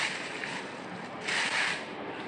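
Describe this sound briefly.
Wood-pellet cat litter rattling in a plastic slotted litter scoop as it is shaken to sift it, in four short bursts.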